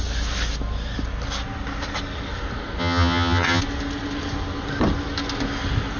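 Handling and movement noise, then a 2024 Nissan Murano's rear door shut with a loud thump a little past halfway, followed about a second and a half later by a lighter knock.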